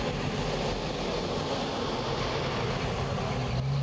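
Engines of WWII-era military vehicles driving slowly past: a six-wheeled armored car moving off and a canvas-covered army truck coming up. Near the end the truck's engine draws level and its steady low running note becomes the loudest sound.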